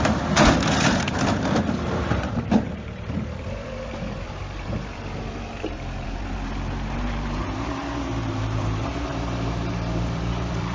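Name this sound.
forklift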